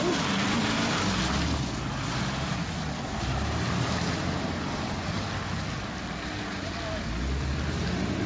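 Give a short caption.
Off-road 4x4 engines working through deep mud, revving up and easing off again and again as the vehicles climb ruts.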